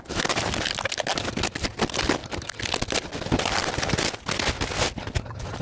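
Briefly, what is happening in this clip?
Black plastic bin-bag wrapping, packing tape and cardboard being cut, torn and pulled off a tyred alloy wheel. Irregular rustling, crackling and ripping comes in bursts with brief pauses.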